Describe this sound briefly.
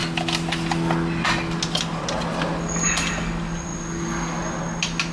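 Scattered light clicks and taps from handling an airsoft gas blowback pistol and its magazine.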